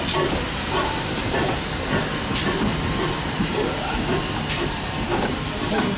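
GWR 0-6-0 pannier tank steam locomotive moving off slowly, with a steady hiss of escaping steam and irregular clanks and knocks from its wheels and motion.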